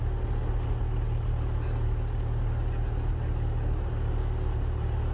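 Cessna 172's piston engine and propeller running steadily, heard from inside the cockpit.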